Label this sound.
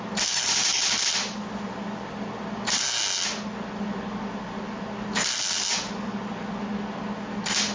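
welder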